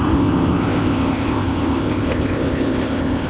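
Steady low mechanical hum with a droning tone, the background noise of an indoor car park.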